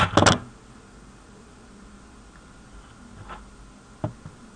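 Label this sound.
thump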